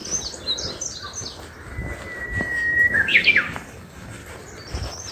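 Songbirds singing: quick high chirps at the start and again near the end. About two seconds in comes one long steady whistle that breaks into a short rising-and-falling flourish, the loudest sound.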